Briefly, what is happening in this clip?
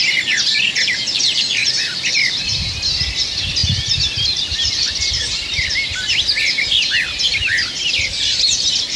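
Dawn chorus of many woodland birds singing and calling at once, a dense, unbroken mix of chirps and trills.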